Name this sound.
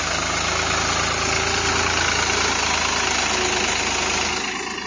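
tractor engine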